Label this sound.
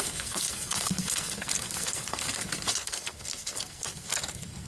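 knocking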